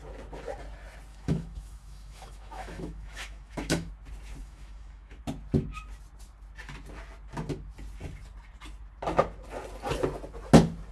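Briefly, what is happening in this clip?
Gloved hands opening a cardboard trading-card box and lifting out a card in a hard plastic case: scattered taps, knocks and scrapes of cardboard and plastic.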